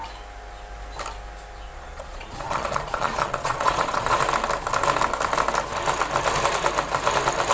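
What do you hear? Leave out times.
Ralson zigzag sewing machine stitching a zigzag seam through cloth.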